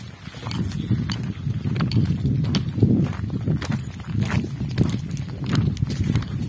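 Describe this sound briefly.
Footsteps crunching on a gravel path.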